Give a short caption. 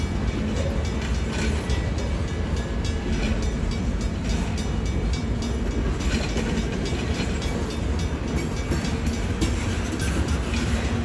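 Freight cars of a Union Pacific manifest train rolling slowly past: a steady low rumble with scattered clacks from wheels on rail joints.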